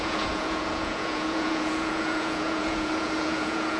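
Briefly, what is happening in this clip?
Boeing 787's jet engines running at taxi power, a steady whine over continuous engine noise, with gusty wind rumbling on the microphone.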